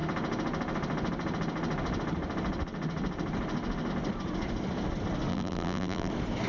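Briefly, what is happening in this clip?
Chain lift hauling a Bolliger & Mabillard inverted roller coaster train up its lift hill: a steady, loud mechanical rattle with a rapid clatter of ticks that runs without a break.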